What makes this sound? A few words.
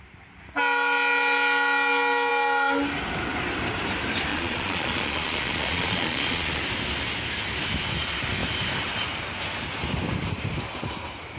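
train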